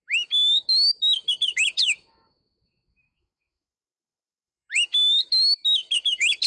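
Oriental magpie-robin singing two loud phrases, each about two seconds long and a few seconds apart. Each phrase opens with a rising whistle and runs into quick, varied whistled notes, and the second phrase repeats the pattern of the first.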